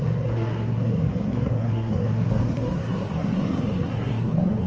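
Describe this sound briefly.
Stiga riding lawn tractor's engine running at a steady speed as it drives across the grass.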